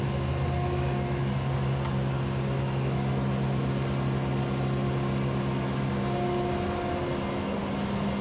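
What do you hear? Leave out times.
Ride-on litter vacuum cart running, its engine and suction blower giving a steady mechanical hum as it vacuums litter through the big overhead hose. The engine note shifts up and down a little now and then.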